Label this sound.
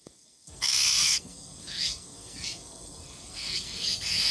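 shrike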